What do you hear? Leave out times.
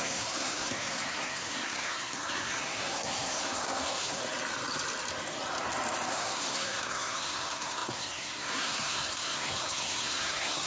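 Vacuum cleaner running steadily with a hose tool pressed to carpeted stairs, sucking up glitter, confetti and fluff.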